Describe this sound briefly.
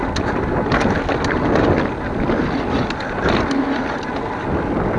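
Mountain bike riding fast down a rocky dirt trail. Wind rushes over the handlebar-mounted microphone, and the tyres rumble on dirt and stones, with frequent sharp knocks and rattles as the bike hits bumps.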